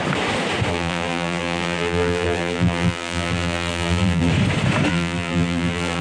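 Steady rushing noise, like wind on the microphone, broken by a few sharp clicks and knocks and a brief faint tone a little before the middle.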